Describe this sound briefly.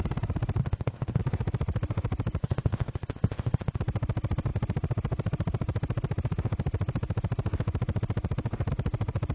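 Honda Forza 350 scooter's single-cylinder four-stroke engine running steadily, driving the spinning rear wheel.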